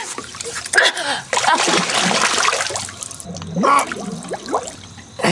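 Water splashing and sloshing in irregular bursts as a person moves in it, with short vocal sounds between; the loudest splash comes near the end.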